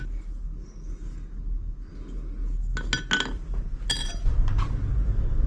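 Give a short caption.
Light metallic clinks and taps as a steel knife blank, wooden handle scales and a copper pin are handled and set down on a steel plate on a workbench.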